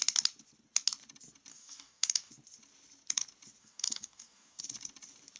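Outer plastic shell of a Neutrik Speakon cable connector being screwed on by hand, giving short runs of sharp clicks about once a second.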